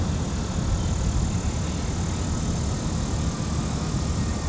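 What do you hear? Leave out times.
Dodge Charger 392's 6.4-litre HEMI V8 idling with a steady low exhaust rumble.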